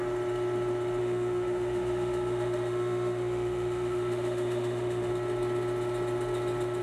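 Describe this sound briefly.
Drill press motor running with a steady whine and hum while a 3/4-inch bit is fed through soft maple. One sharp tick late on.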